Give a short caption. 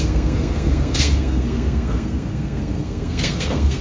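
Inside an LVS-97K articulated tram: a hiss and sharp clicks while it stands at the stop.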